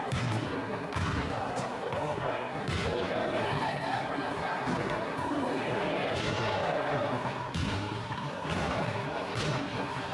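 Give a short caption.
Juggling balls being caught and thrown, and dropping to bounce on a sports-hall floor: a run of irregular knocks that echo in the large hall, with voices talking in the background.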